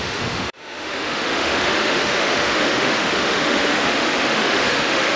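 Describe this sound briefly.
Steady rush of waves and wind along a big lake's shore.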